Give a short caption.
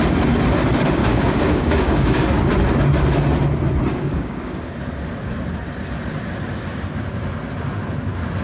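Electric streetcars running past on their rails, a low rumble with the clack of wheels over the track.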